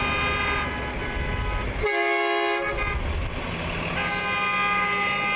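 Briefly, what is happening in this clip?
A procession of tow trucks driving past one after another, their engines running.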